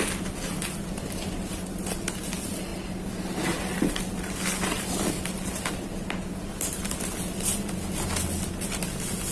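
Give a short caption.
Hands crushing and squeezing crumbly reformed gym chalk (a school-chalk and cornstarch powder mix), making dry crunching and crackling. Scattered, softer crackles come first.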